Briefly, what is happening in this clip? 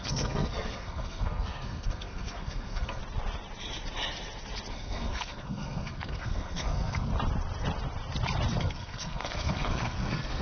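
Wind buffeting the microphone with the rattle and knocking of a Stingray bicycle being ridden along a road.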